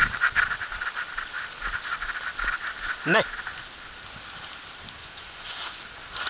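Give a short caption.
Walking footsteps and handling noise from a camera carried behind a dog on a long leash, over a steady faint high whine.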